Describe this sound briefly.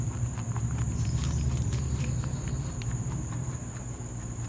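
A rabbit chewing pieces of peach taken from a hand, with scattered soft clicks, over a steady low rumble and a continuous high-pitched whine.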